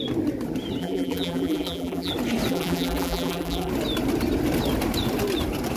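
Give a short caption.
A large flock of domestic pigeons cooing continuously.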